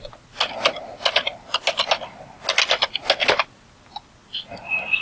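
Typing a password on a computer keyboard: quick key clicks in two runs over about three seconds, then a single sharper click near the end.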